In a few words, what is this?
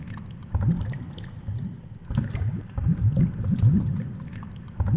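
underwater camera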